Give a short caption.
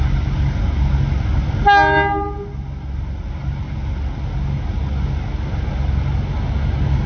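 A pair of NSW 44 class Alco diesel locomotives passing at speed, their engines throbbing, with the clatter of a container freight train on the next track.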